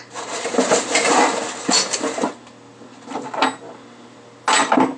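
Tools and parts being handled on a cluttered workbench: a rustle of about two seconds with small metal clicks, a few soft knocks, then a sharp metal clatter near the end.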